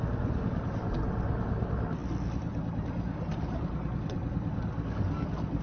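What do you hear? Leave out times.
Steady low rumble of a boat's engine on open water, with some wind on the microphone.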